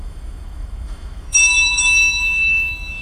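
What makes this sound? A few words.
bell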